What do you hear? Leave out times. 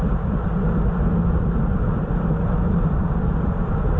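Steady rush of wind over the camera microphone and road-tyre noise from a road bicycle riding at about 25 mph, with a constant low hum under it.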